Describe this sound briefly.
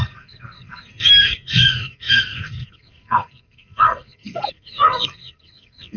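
Grey francolin hen giving short clucking calls at intervals while her downy chicks keep up a faint, rapid high peeping.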